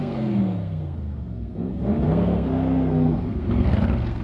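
Tuned 740 hp Noble M600's twin-turbo V8 being revved hard: the revs fall away at first, climb again about two seconds in and hold for about a second, then drop, with a short blip near the end.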